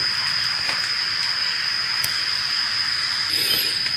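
Insects singing one steady, unbroken high-pitched tone over a soft hiss.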